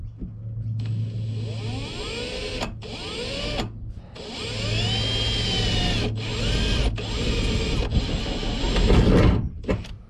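Electric drill running in several bursts with short breaks between them, the motor's pitch rising as each burst picks up speed. It is drilling a 4 mm pop-rivet hole through the bonnet of a Toyota Hilux, and stops shortly before the end.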